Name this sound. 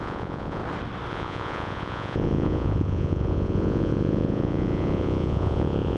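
motorcycle engine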